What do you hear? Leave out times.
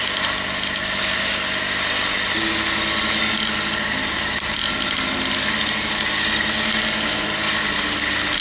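Off-road vehicle's engine running steadily at low speed as it drives along a sand beach, heard from the outside of the body.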